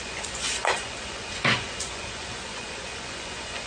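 Two short spritzes of a MAC Fix+ pump mist setting spray onto the back of a hand, about three quarters of a second apart, the first about a second in.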